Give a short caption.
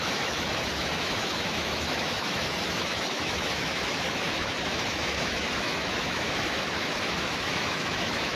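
Steady rushing noise of water, even and unbroken throughout.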